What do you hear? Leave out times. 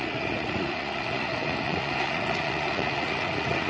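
Nissan Diesel dump truck's diesel engine running steadily while it powers the hydraulic hoist that raises the tipper body to dump a load of earth.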